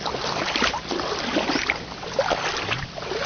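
Feet splashing and sloshing through the ankle-deep water of a shallow, stony river, in an irregular series of steps.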